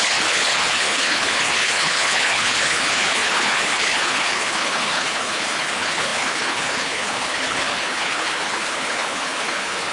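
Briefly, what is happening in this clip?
Heavy rain pouring down on a paved street during a thunderstorm, a steady hiss.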